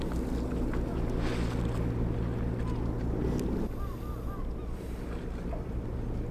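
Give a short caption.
Steady low engine hum with wind buffeting the microphone.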